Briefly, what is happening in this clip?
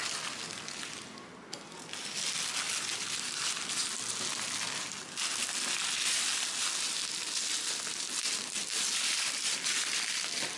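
Thin cured Jesmonite sheets crunching and snapping into small terrazzo chips, with plastic bubble wrap crinkling around them.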